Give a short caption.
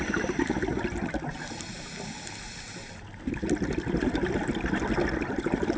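Scuba diver breathing through a regulator underwater, about six breaths: each a short hiss on the inhale.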